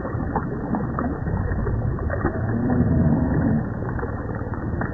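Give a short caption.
Mallards and Canada geese splashing and paddling in water, the sound slowed down into a low, muffled rumble with scattered splashes and clicks.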